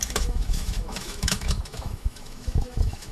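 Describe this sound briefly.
A run of small clicks and rattles from an acoustic guitar's bridge pins being levered out with string cutters while the slack strings are handled.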